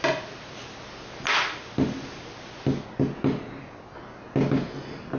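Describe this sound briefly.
A plastic CD set down and knocked against a wooden tabletop: a string of sharp taps and clacks.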